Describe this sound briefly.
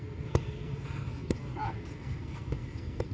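Boxing gloves punching focus mitts during pad work.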